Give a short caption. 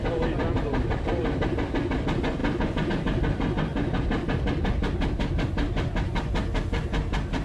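McLaren steam road locomotive working hard on a belt-driven dynamometer, its exhaust beating fast and even up the chimney with a steady steam hiss.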